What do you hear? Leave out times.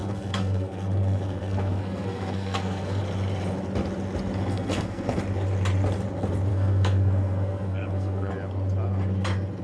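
Mountain coaster sled running along its steel rail: a steady low rumble with scattered clicks and knocks.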